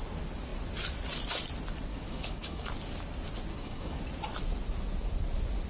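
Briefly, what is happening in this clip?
A steady, high-pitched insect drone, cricket-like.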